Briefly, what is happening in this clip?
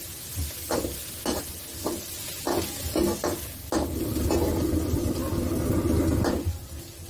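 Chopped garlic and onion sizzling in oil in an aluminium wok, stirred and scraped with a metal spatula that clicks against the pan many times.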